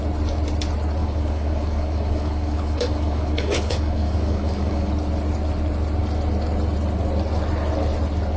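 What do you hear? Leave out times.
A ladle stirs thick paneer and pea gravy in a pan.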